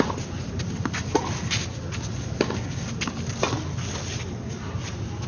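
Tennis rally on a hard court: sharp knocks of racket strings striking the ball and the ball bouncing, about one every second, over a steady outdoor hiss.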